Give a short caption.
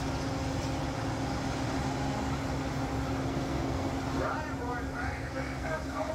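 Several large combine harvesters' diesel engines running together in a steady drone, with voices heard at times over them.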